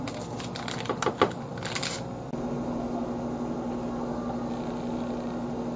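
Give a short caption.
A few light clicks and taps.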